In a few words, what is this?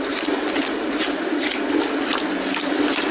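playing cards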